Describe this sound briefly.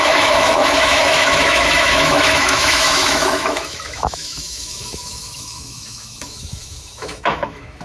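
A 1960s Crane Santon toilet flushed by its flushometer valve.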